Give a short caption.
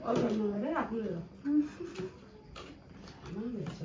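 Voices in short bursts of murmuring and exclamation from people eating, with metal forks clicking against plates between them.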